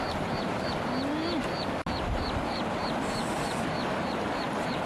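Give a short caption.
River water rushing steadily over rocks.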